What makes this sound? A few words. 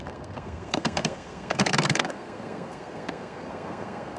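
clicks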